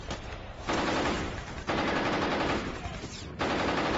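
AK-pattern assault rifle firing on full automatic in long bursts. Two bursts come almost back to back from about a second in, and another starts near the end.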